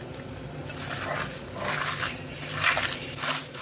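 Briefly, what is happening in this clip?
A hand squeezing and kneading raw kebab mixture of minced meat, ground onion and spices in a glass bowl: soft, irregular wet squelches.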